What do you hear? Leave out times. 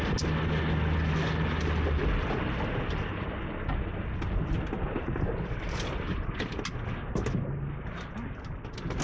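100 hp Yamaha outboard running with the boat underway, over the rush of wind and water.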